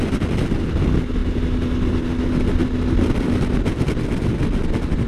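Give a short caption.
BMW R1250 GS boxer-twin engine running at road speed under heavy wind rush, its pitch rising as the bike accelerates and dropping back at gear changes.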